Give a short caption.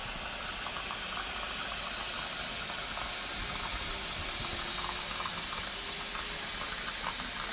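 CNC plasma table's torch cutting 2 mm stainless steel sheet: a steady, loud hiss of the plasma arc and its air, the arc having struck again after the restart. A faint tone rises and falls in pitch underneath.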